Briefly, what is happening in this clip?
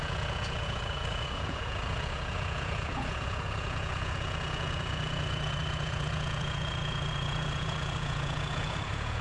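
Cummins diesel engine running steadily at low revs, with a thin high whine above it that drifts slowly up and down in pitch.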